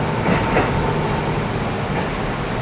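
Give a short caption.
Running sound inside a KiHa 75 diesel railcar: a steady rumble of engine and wheels on rail with a constant hum.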